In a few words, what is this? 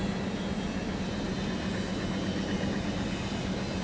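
machine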